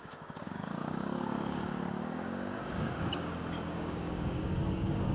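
Honda Dio scooter engine rising from idle as it pulls away from a standstill and accelerates. The engine note climbs, eases off briefly about three seconds in, then builds again.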